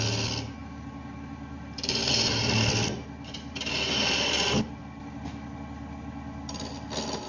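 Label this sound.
wood lathe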